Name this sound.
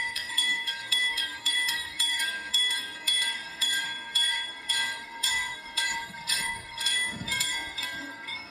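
crossing bell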